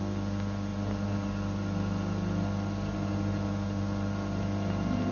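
Steady electrical mains hum with hiss on an old film soundtrack, with no other clear sound over it.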